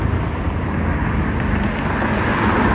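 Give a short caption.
A 2022 Pierce Enforcer Ascendant aerial ladder truck's engine running as the truck pulls out and drives off along the road, with no siren.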